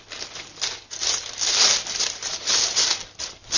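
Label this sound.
plastic bag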